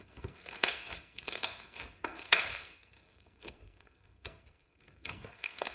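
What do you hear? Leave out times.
Hands squeezing, pressing and stretching a thick fluffy slime with small beads mixed in, giving irregular runs of sticky crackles and pops.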